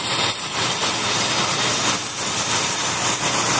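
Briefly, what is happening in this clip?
Steady, loud rushing noise with a constant high whine, like a jet turbine running.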